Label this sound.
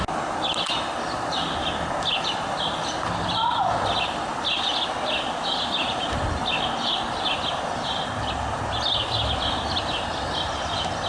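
bird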